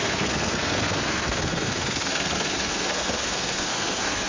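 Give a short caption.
Helicopter running steadily.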